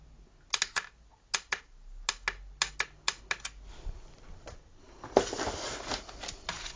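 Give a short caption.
Clicking of buttons and sticks on a plastic RC car remote control as it is pressed and handled, in scattered irregular clicks.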